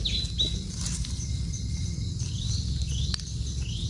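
Forest ambience: a steady low rumble with a few faint, short high bird chirps, and a single light click about three seconds in.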